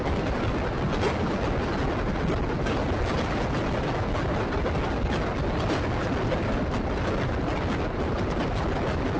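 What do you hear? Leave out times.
Passenger train running at speed, heard from an open carriage window: a steady rush of wind and rumble of the wheels on the rails, with faint ticks now and then.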